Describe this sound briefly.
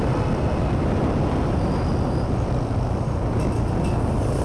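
Steady low rumble of a motorcycle ride in city traffic: the bike's engine mixed with road and wind noise, with no breaks or sudden events.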